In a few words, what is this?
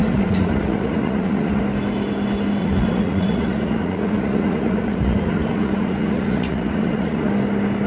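watch tweezers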